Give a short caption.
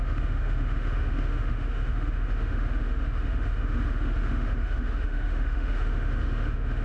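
V-twin engine of a 2013 Harley-Davidson Road King Classic running steadily under way, heard close up from a handlebar-mounted camera.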